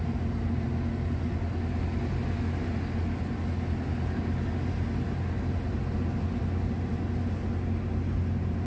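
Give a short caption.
Truck engine running steadily at cruising speed, heard from inside the cab, with a constant low hum and road noise.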